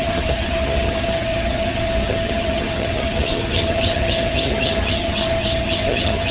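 A Suzuki Swift's 1.3-litre engine idles steadily, a little high at just over 900 rpm, heard from inside the cabin as a low hum with a steady thin tone over it. From about three and a half seconds in, a bird outside calls in a fast, even run of short high chirps, about three or four a second.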